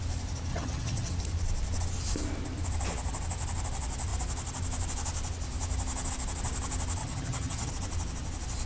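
Pencil shading on drawing paper: a faint, steady scratching of quick back-and-forth strokes, strongest from about three seconds in.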